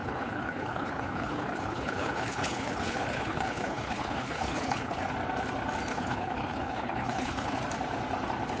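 Fishing trawler's engine running steadily while the powered net drum winds the trawl net aboard.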